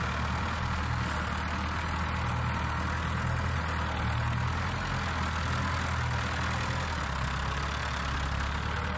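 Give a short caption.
Tractor with a hydraulic sugarcane grab loader, its engine running steadily while the grab works the cane.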